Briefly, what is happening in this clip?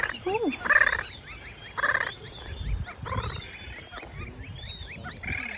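Nesting seabirds calling in a colony: many high, arching calls repeating over and over, overlapping.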